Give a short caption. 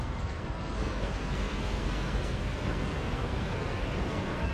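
Ocean surf breaking and washing up a sandy beach in a steady wash of noise, over a low rumble of wind on the microphone.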